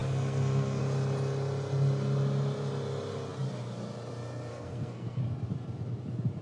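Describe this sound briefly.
Suzuki outboard motor driving a boat under way.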